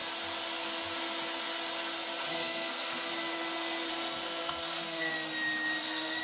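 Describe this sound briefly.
Small shop vacuum running steadily with a high whine, its hose nozzle sucking dust out of a desktop computer's CPU cooling fan and heatsink.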